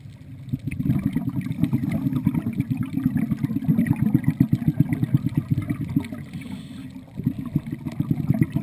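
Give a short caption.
Underwater ambience: a low, crackly rumbling and gurgling water noise that swells and fades.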